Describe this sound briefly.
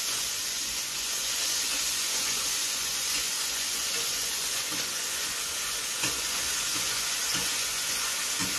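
Slices of sucuk (Turkish sausage) sizzling steadily in hot oil in a stainless steel frying pan. A few light clicks of metal tongs against the pan come as the slices are turned.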